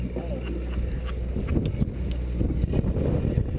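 Fishing boat's engine running with a steady low hum, under wind buffeting the microphone that grows gustier partway through.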